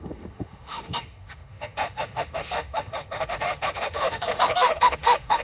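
A flock of domestic geese honking, many short calls in quick succession overlapping one another, starting about half a second in and growing louder toward the end.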